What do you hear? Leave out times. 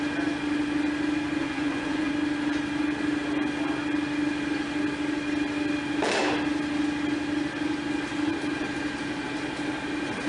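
John Deere X738 garden tractor's engine idling with a steady hum.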